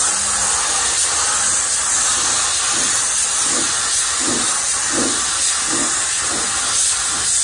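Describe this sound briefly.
Air-fed paint spray gun hissing as it sprays a motorcycle rear fender, in long passes broken by several short pauses where the trigger is let off.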